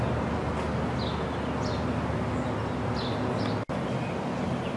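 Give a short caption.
Outdoor ambience: small birds chirping over a steady low hum, broken by a few brief dropouts where recordings are spliced together.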